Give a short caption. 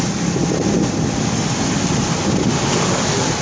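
Motorcycle engine running at low speed in city street traffic, its pitch rising and falling slightly, with other vehicles going past and a steady rushing noise.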